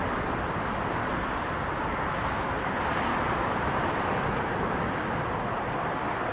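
Boeing 777's twin jet engines at takeoff power during the takeoff roll, heard from behind as a steady rushing noise. A faint steady whine comes in near the end.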